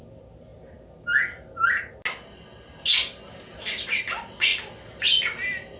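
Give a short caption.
Budgerigar calling.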